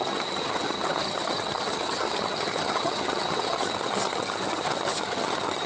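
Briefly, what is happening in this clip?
Rain falling steadily on the tent and the ground around it, a dense crackle of drops, with a thin, steady high-pitched tone running under it.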